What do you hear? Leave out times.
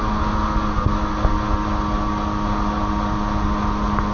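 Steady hum of an automatic transmission fluid exchange machine running, with the Toyota Yaris's engine idling, while dark used fluid is drawn out of the gearbox.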